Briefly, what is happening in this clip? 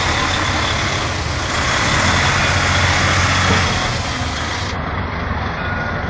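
Heavy lorries' diesel engines running as they roll slowly past, hauling boats on low trailers.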